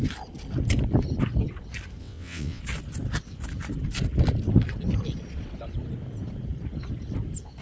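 Footsteps crunching on gravel, irregular and uneven, over a patchy low rumble.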